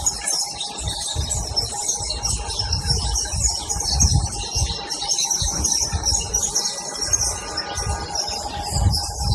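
Outdoor ambience: continuous high-pitched chirping of birds and insects, with irregular low rumbles underneath.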